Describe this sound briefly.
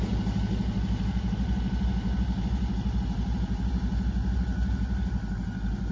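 Diesel railcar train's engines running steadily with a deep, low throb.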